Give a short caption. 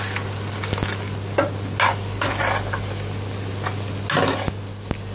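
A silicone spatula stirring and scraping ground spices around a steel pot, with irregular scrapes and taps.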